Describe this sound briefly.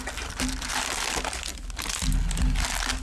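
Plastic shrink wrap and foil trading-card packs crinkling and tearing as they are ripped open by hand, an irregular crackle throughout, with a few dull thumps of the box and packs against the table.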